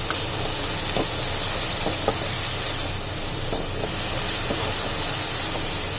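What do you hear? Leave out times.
Chopped spinach leaves, with onion, mustard seeds and urad dal, frying in hot oil in a pan: a steady sizzling hiss as the wet leaves wilt.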